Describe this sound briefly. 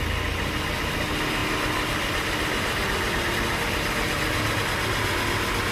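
Band sawmill running and cutting lengthwise through a large teak log: a steady mechanical drone with the hiss of the blade in the wood.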